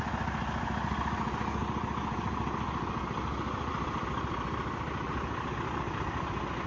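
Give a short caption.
Diesel engine of a 2016 Freightliner Cascadia truck tractor idling steadily.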